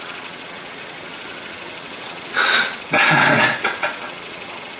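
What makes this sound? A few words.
laugh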